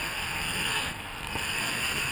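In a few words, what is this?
snowboard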